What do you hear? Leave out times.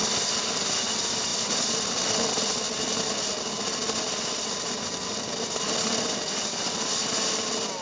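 Motorcycle engine running under way, its pitch rising and falling as the bike slows and speeds up, over a steady rush of wind noise.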